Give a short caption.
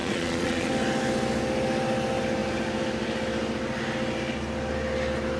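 Diesel-electric locomotive (LIRR DE30AC) at the rear of a departing bilevel push-pull train, its diesel engine running steadily under power as the train pulls away. The sound slowly fades as the train recedes.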